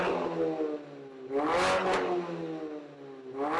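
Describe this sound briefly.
Mercedes-Benz CLA45 AMG turbocharged 2.0-litre four-cylinder with an Armytrix variable exhaust, revved while standing.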